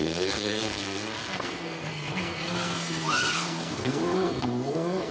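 Rally car engines on a gravel stage: revs dropping as a car brakes into a hairpin, then revving back up as cars slide through the bend and accelerate away, with tyres skidding on the gravel.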